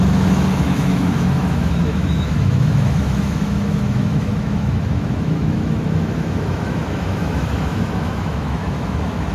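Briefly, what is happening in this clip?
A steady low rumble, like engine or road traffic noise.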